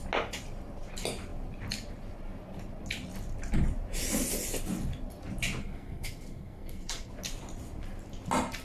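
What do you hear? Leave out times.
Close-miked eating of stir-fried noodles: wet chewing and lip-smacking with slurps as strands of chowmein are sucked in. A fork and spoon clink against the plate.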